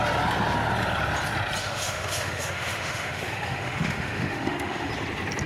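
Massey Ferguson 375 tractor's diesel engine running steadily under load while it pulls a 16-disc offset disc harrow. The low engine drone drops in level about one and a half seconds in.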